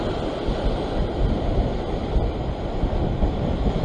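Sea surf surging and breaking over shoreline rocks, with wind blowing on the microphone, a loud, uneven low rush.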